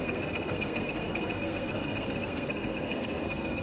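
Diesel locomotives running at idle a short way off: a steady low engine rumble under a constant high whine.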